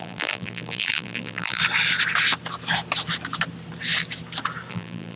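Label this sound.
paper rustling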